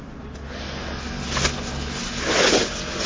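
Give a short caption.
An engine running steadily, with a few sharp knocks.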